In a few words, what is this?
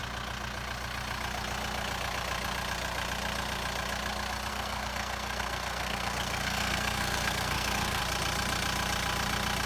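tractor engine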